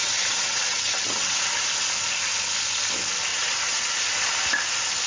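Potato pieces sizzling steadily in hot oil in a kadai, just added to oil left over from frying fish, with a few faint knocks as more pieces go in.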